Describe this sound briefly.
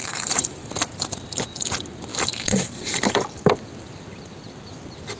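A pointed tool scraping and picking at gritty, crumbly rock and soil: a scattered run of sharp clicks and crunches, with a few longer scrapes.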